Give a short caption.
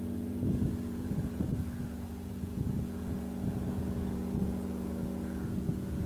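Engine running at a steady drone.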